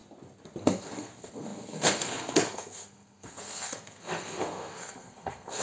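Rustling and scuffing of a cloth mat being spread over a concrete floor, with irregular knocks and shuffles as a person kneels down on it.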